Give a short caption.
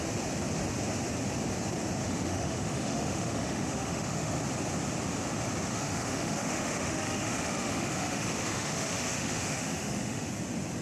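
Rough storm surf rushing and breaking, with strong wind buffeting the microphone, from heavy seas whipped up ahead of Cyclone Mocha.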